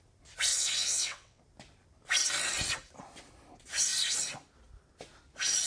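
Hand plane taking four even strokes along the edge of a curly pecan slab. Each shaving stroke lasts under a second, about one and a half seconds apart, as the joint edge is planed.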